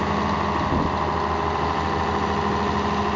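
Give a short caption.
Diesel engines of two crawler dozers, an Allis-Chalmers HD11 and a Cat D6, running steadily at low speed.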